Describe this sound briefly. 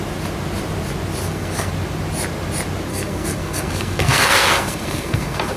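Pencil scratching on sketchpad paper in quick short strokes.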